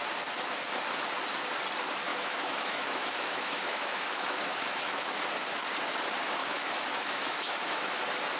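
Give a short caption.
Heavy rain falling steadily: a dense, even hiss with many sharp ticks of single drops striking close by.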